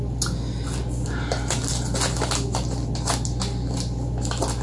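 Irregular crinkling and rustling with many small clicks as rolls of washi tape and their packaging are handled and unwrapped.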